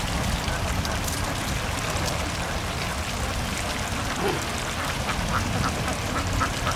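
A flock of domestic laying ducks quacking, with a quick run of short quacks in the second half, over a steady hiss of background noise.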